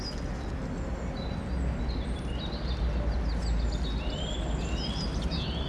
Braník woodland, a stormy night, rain and wind, Nad Údolím, Praha, Czechia - Dawn, first light, first birds
Also recorded from the continuous stream. The rain has stopped but the gusty wind continues. Traffic is still the background drone. Planes fly above. The birds sound distant, but a nuthatch and great tits are calling. Later robins, a blackbird, chaffinch and chiffchaff sing. Tram wheels squealing from the valley below create a high-pitched tone. A freight train rumbles past on the track very close to the microphones.
Praha, Česko, April 2022